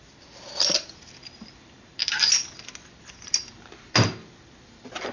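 Small metal pushrod cover parts clinking and tapping together as they are handled and fitted by hand: about five separate clinks, the sharpest about four seconds in.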